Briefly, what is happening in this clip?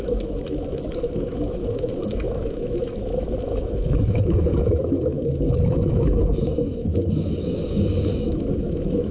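Underwater sound through a camera's waterproof housing: a steady muffled drone.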